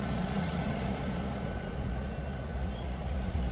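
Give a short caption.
Diesel-hauled train running, a steady low rumble of engine and wheels.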